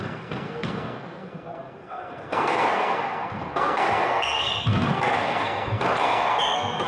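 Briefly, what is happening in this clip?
A squash rally.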